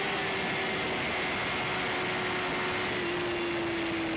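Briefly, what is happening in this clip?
2010 BMW S1000RR's inline-four engine winding down off the throttle as the bike slows from top speed, its pitch falling steadily, under heavy wind rush.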